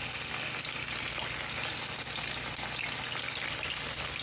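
Shrimp rubbed with turmeric and salt sizzling in hot oil in a pan, a steady frying hiss full of fine crackles, which cuts off suddenly just before the end.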